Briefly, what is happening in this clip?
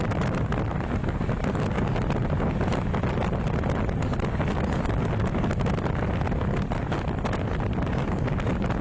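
A passenger train running at speed, heard from an open coach door: a steady low rumble of wheels on the rails mixed with heavy wind buffeting on the microphone.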